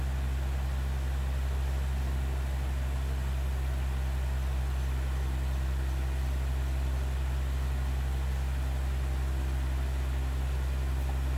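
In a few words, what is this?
hum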